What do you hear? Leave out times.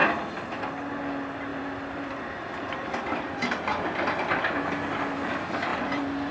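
CAT 320D hydraulic excavator at work: its diesel engine runs steadily, with a tone that comes and goes as the hydraulics take load, over scattered clanks and scrapes of the bucket and undercarriage.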